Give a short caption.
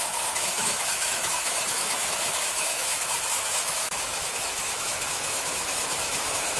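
Horizontal band sawmill running, a steady high-pitched hiss with a faint whine, as its band blade works along a large hardwood beam. The sound changes abruptly a few times.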